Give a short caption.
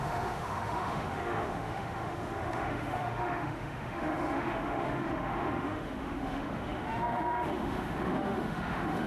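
WDP-1A diesel locomotive approaching at speed with a passenger train.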